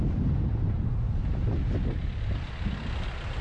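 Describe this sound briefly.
Road noise and wind of a car on the move: a dense, uneven low rumble of wind buffeting the microphone over tyre and engine noise.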